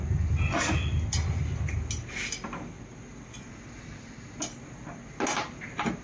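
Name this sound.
rooster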